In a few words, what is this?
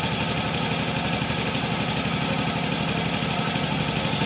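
boat engine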